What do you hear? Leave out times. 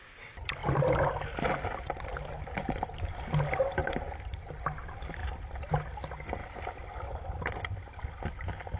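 Virgin River water heard in and around the shallows: a steady low rumble of moving water.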